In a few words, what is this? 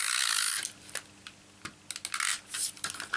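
tape runner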